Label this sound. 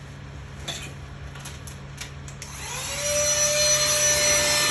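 vacuum cleaner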